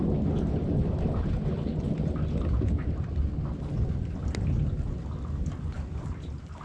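Thunder rumbling low and rolling, dying away over the last couple of seconds, with a few raindrops ticking.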